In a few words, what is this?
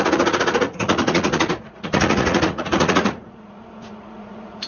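MIG welder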